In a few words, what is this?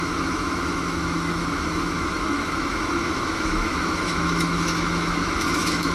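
wind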